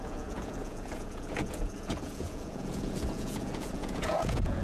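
Fiat Ducato camper van's diesel engine and road noise heard from inside the cab while driving, a steady low drone. A brief click comes about one and a half seconds in and a short clatter near the end.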